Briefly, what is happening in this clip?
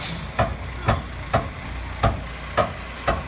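Rear-loading garbage truck running with a low engine rumble.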